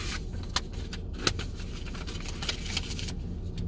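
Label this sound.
car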